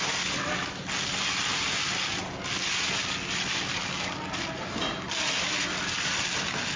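Thin plastic bag crinkling and rustling as hands rummage in it, in four or five noisy bursts of about a second each.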